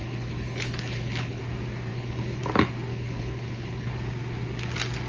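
Steady low hum, with candied strawberries being handled and set into a plastic snack cup: a few faint clicks and one short knock about two and a half seconds in.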